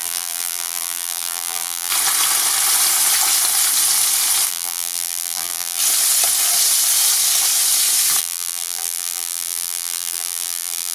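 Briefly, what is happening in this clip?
Cornstarch-coated small gobies deep-frying in hot oil in a wok: a loud, steady sizzle.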